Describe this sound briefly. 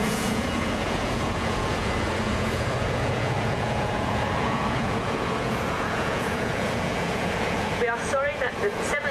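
A Class 66 diesel freight locomotive with an EMD two-stroke V12 engine passes, hauling an intermodal container train.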